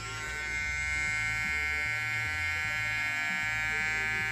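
Small cordless electric hair trimmer running with a steady buzz as it is run over forearm hair, cutting it.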